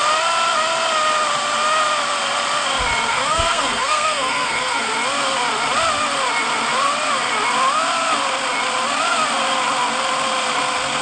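Wild Badger 40-volt cordless electric chainsaw cutting through a log of dense oak about 7 inches across: a steady motor whine whose pitch dips and recovers over and over as the chain bites under load.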